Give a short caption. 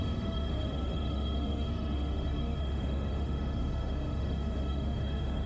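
Helicopter cabin noise: a loud, steady low rotor rumble under several constant turbine whines.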